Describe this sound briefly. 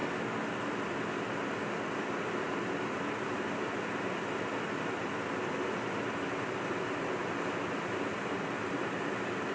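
Volvo FM 370 refuse truck's six-cylinder diesel engine running steadily while parked.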